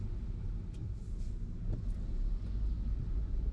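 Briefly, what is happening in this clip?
A car driving on the road, heard from inside the cabin: a steady low rumble of road and engine noise.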